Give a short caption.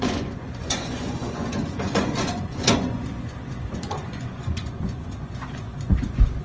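Countertop toaster-style oven being shut on a loaded rack.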